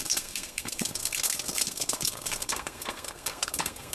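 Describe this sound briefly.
Meat frying in a hot pan.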